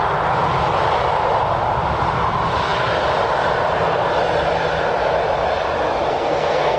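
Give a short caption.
Jet engines of an easyJet Airbus A320-200 on landing and rollout.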